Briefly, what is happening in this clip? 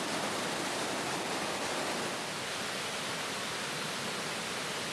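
Shallow mountain river rushing over rocks.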